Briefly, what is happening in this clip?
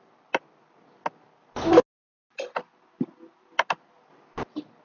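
Computer mouse and keyboard clicks picked up by a desk microphone: a dozen or so sharp separate clicks, several in quick pairs.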